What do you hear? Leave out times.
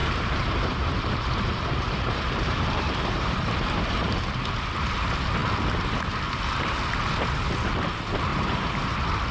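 Wind buffeting the microphone: a steady, heavy rumble with constant background noise and no distinct events.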